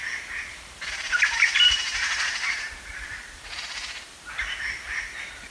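Birds chirping and calling outdoors, with a quick cluster of short chirps about one and a half seconds in.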